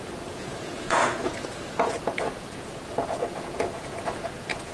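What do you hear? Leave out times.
Hands handling a motorcycle turn signal and its rubber-sheathed wiring on a wooden bench: rustling and light clicks while an acrylic spacer is worked onto the signal.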